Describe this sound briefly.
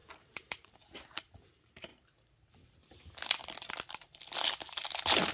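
Scattered light clicks.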